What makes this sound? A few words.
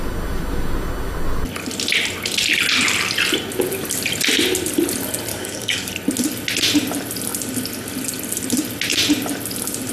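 water tap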